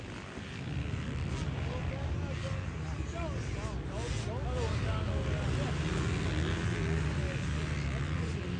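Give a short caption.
Motocross dirt bikes racing around the track at a distance.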